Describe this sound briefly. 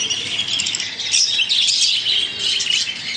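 Many small caged birds chirping at once, a dense, continuous high-pitched chatter.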